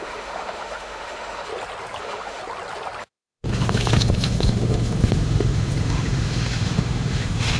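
Water trickling and splashing from cupped hands into a shallow muddy puddle, with a few sharp splashes, over a low outdoor rumble. It comes after a faint even hiss and a brief dead silence about three seconds in.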